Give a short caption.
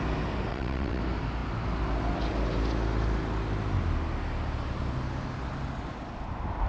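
Peterbilt 379 semi-truck pulling a loaded car-carrier trailer along a street, its diesel engine note stepping in pitch a few times, with cars driving past.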